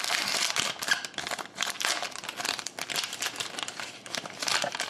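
Foil wrapper of an Upper Deck SPx hockey card pack being torn open by hand, a continuous run of crinkling and tearing with many small crackles.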